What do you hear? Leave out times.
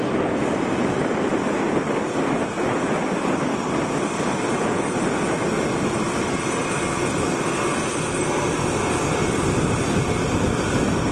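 Pratt & Whitney turbofans of a Boeing 757-based C-32A jet rolling along the runway: a steady jet rumble with several high whining tones.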